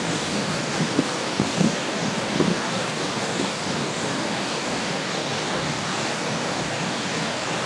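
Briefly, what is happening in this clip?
Steady rushing of a waterfall's falling water.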